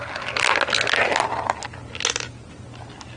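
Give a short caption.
Marbles rolling and clattering down a plastic marble-run track, with irregular sharp clicks and knocks as they drop through the pieces and land in the catch bowl.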